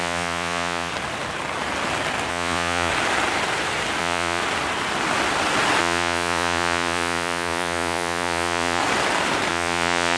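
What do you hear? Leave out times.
Heavy rain on the flysheet of a Vango Ark 300 Plus tent, heard from inside, with wind buffeting the tent.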